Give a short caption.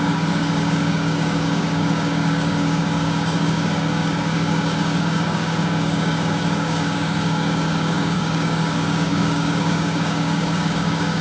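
A steady mechanical hum, like a fan or motor.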